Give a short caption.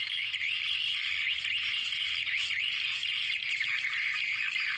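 Swiftlet lure call: a dense, unbroken chatter of many fast swiftlet chirps, the twittering played through a nest-house speaker to call swiftlets in to roost.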